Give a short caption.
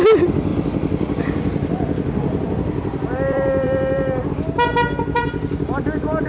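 Motorcycles idling at a standstill, among them a Yamaha MT25 parallel-twin, with a steady, quickly pulsing run.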